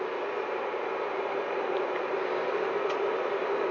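Steady hum of a Z-Potter induction heater running, its fan noise carrying one held low tone, with a faint tick about three seconds in.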